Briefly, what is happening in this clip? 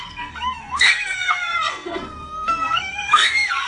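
Shiba Inu screaming.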